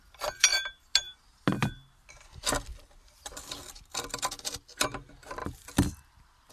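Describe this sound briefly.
Hand-cranked metal meat grinder crushing hard lollipop candy into powder: a dense, steady crunching and grinding.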